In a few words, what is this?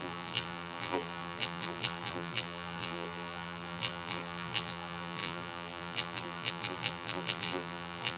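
stylus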